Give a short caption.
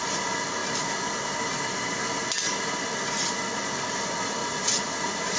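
A steady hum with a few faint clicks while a steel plate is bent by hand over an anvil horn.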